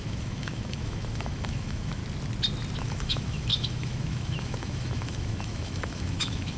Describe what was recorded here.
number of Red winged blackbird males doing there mating calls above the marshland of Tomales Bay ... In a second half of the recording you could hear a female responding